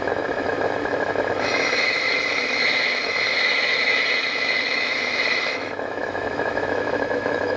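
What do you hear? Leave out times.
Lathe spindle turning with the Jacobs rubber-flex collet chuck's locking collar rattling.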